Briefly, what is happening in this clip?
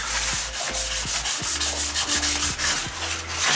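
Charcoal rubbed quickly back and forth over the back of a paper drawing, a continuous dry scratchy rubbing of quick repeated strokes. The charcoal coating turns the drawing into a transfer sheet for tracing onto canvas.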